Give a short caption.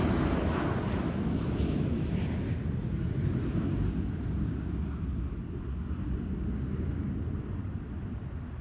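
Airbus A320 airliner taking off under full engine thrust.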